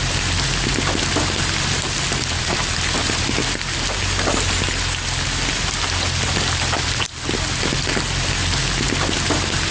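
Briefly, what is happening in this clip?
Steady rain, a dense patter of drops, with no thunder; the level dips briefly a few times.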